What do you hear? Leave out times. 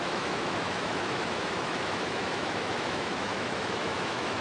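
Steady rush of a stream tumbling over rocks, an even, unchanging water noise.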